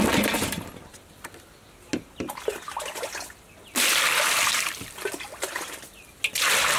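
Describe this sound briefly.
Water splashing and pouring in a large metal basin as vegetables are washed by hand.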